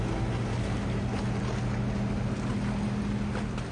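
A boat's engine running steadily at a low hum, with wind and water noise over it. The sound cuts off abruptly at the end.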